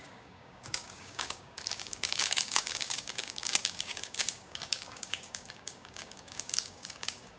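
The foil wrapper of a Pokémon card booster pack crinkling and crackling as it is handled and opened, a dense run of sharp crackles starting about a second in.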